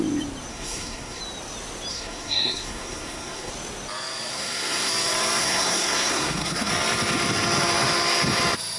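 A small radio-controlled camera helicopter's motor and rotor make a steady buzzing whine that starts about halfway through, grows a little louder, and stops shortly before the end. Before it, only a faint outdoor background with a few thin bird chirps.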